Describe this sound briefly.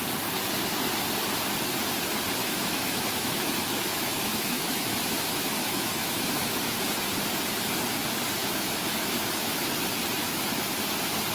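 Small waterfall pouring down a rocky stream bed: a steady, even rush of falling water.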